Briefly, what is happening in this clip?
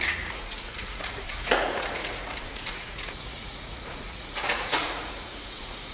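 Aerosol spray paint cans hissing against a wall in repeated bursts of different lengths, as graffiti is sprayed.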